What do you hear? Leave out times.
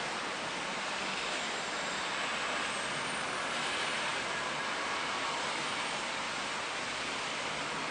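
Rain on a city street with motor traffic passing on the wet road: a steady, even hiss.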